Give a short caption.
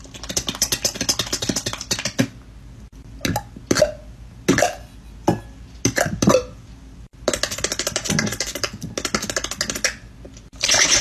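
Close-up mouth sounds of someone eating: chewing, crunching and lip smacks in irregular bursts.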